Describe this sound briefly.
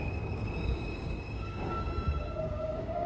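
New York City subway train running through the station.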